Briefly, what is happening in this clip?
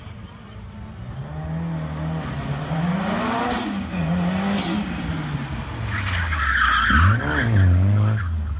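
Car engine driven hard through a cone slalom, its pitch rising and falling over and over as it accelerates and lifts off.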